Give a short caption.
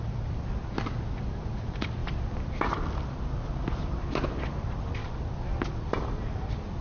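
Tennis rally on a hard court.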